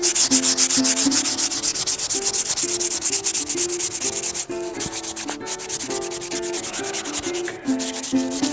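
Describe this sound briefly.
Hand sanding of a small carved stone oloid with folded 120-grit sandpaper: rapid back-and-forth scratching strokes that break off briefly a few times. This grit is removing the deeper scratches left by 80 grit.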